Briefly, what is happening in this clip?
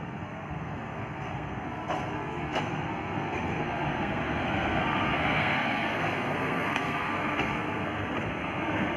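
Twin Indian Railways electric locomotives and their train passing close by: a steady rumble of wheels on rail with a motor hum.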